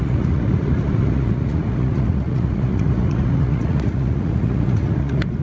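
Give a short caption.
Airliner cabin noise in flight: the steady low roar of the jet engines and rushing air, heard inside the cabin.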